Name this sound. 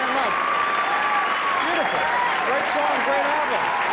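audience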